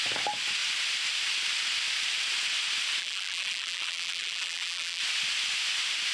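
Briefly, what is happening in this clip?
Long HO scale freight train of Bethgon coal cars running fast around a spiral track: the metal wheels rolling on the rails make a steady, loud hiss.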